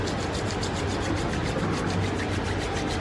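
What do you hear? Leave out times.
Palms being rubbed briskly together to warm them: a faint, fast, even swishing of skin on skin.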